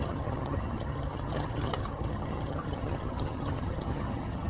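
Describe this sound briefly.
Car cabin noise while driving with a window open: a low road rumble with wind buffeting, and a few light clicks and rattles.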